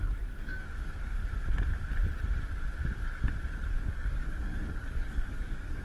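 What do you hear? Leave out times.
Wind buffeting the microphone and water rushing along the hull of a small sailboat under way.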